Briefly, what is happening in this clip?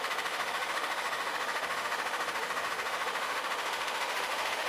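Diesel engine on a 1986 Ford F8000 vacuum truck, just restarted and idling.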